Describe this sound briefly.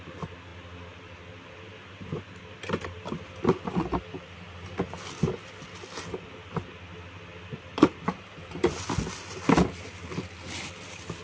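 Plastic bags and bubble wrap crinkling and rustling in irregular bursts as packaged items are handled, with light knocks and scrapes against the cardboard box.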